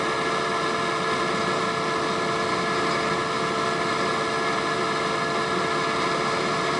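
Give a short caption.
Honda Ruckus scooter running at a steady cruising speed: an even engine and drivetrain hum that never changes pitch, over a steady rushing noise.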